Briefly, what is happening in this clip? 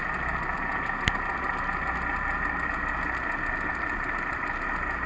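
Knocks and wind rumble as a GoPro-mounted CTD instrument is handled on a boat deck.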